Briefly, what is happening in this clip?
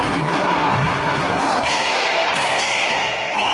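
Racquetball rally in an enclosed court.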